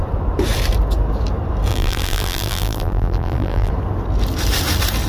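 Granular potting grit poured into a planter around succulents and pressed in by a gloved hand: a gritty, rattling hiss in a few separate pours, for top-dressing the freshly planted pot.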